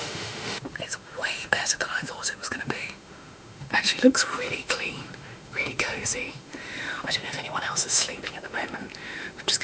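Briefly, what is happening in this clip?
A woman whispering in short phrases with brief pauses.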